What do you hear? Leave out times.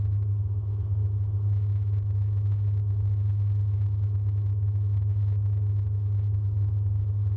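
Cabin noise of a DHC-8 Q400 turboprop on final approach with its landing gear down. The PW150A engine's six-bladed propeller makes a loud, steady low drone.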